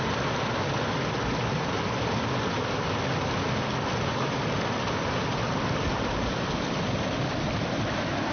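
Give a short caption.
Steady rush of a small creek flowing over rocks.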